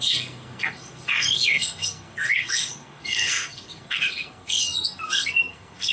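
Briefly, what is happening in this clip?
Oriental magpie-robin (kacer, black-breasted form) singing in its rapid, chattering 'ngeriwik' style: a dense string of short, sharp, high calls.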